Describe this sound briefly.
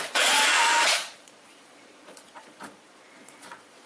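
Cordless drill/driver backing out the two screws of an old deadbolt latch faceplate.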